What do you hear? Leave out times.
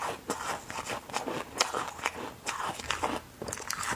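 Foam ice being bitten and chewed right at a clip-on microphone, giving a continuous run of crisp crunches and fine crackles.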